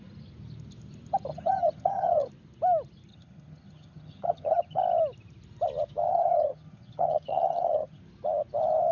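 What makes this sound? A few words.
dove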